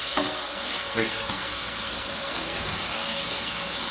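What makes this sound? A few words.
water tap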